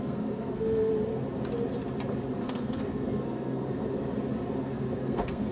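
Steady low mechanical hum of a running kitchen appliance, with a faint click about five seconds in.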